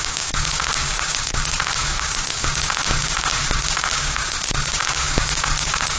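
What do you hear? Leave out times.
Dense crackling static over a low hum.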